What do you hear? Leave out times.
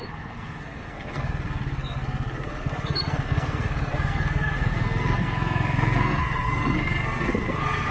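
Honda CG 125 Titan motorcycle's single-cylinder four-stroke engine running as it is ridden.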